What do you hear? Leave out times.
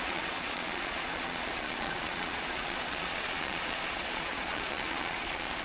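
Crushed-stone ballast pouring out of a railway hopper wagon's discharge chutes onto the track as the wagon creeps along, a steady unbroken rushing rattle.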